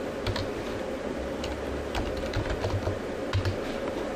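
Computer keyboard typing: a dozen or so faint keystrokes at an uneven pace, as a short word is typed.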